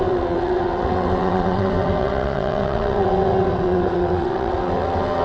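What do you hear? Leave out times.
MV Agusta Brutale 800RR's three-cylinder engine pulling under throttle.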